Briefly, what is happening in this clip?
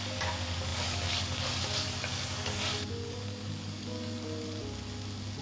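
Julienned radish sizzling in oil in a frying pan as it is stir-fried, with small clicks and scrapes of the utensil against the pan.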